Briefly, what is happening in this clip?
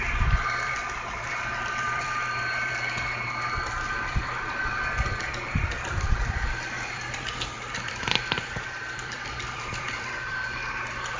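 Model train freight cars rolling past on the track.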